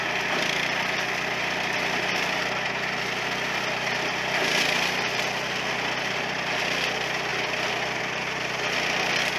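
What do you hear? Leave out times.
Walk-behind mini corn harvester's small engine running steadily under load, with the crackling noise of maize stalks and ears going through the picking head.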